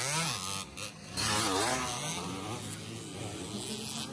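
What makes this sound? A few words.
motorcycle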